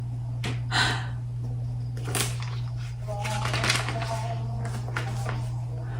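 Magazine pages being handled and turned, several soft paper rustles and flicks, over a steady low hum.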